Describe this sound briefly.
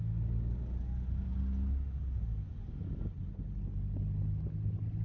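A car driving, its engine and road rumble steady underneath, the engine note rising several times as it picks up speed.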